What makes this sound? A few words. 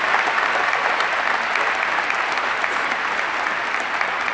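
applause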